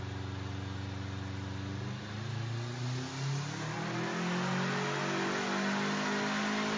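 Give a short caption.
Turbocharged Subaru Impreza flat-four engine (FP Green turbo, E85, about 25 psi of boost) making a full-throttle pull on a chassis dyno.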